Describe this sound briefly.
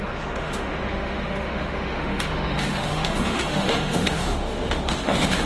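Diesel engine of a yellow boom-equipped heavy machine running steadily while the boom works in the trees, with scattered knocks and cracks over the engine hum.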